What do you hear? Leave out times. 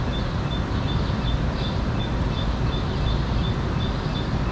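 City street ambience.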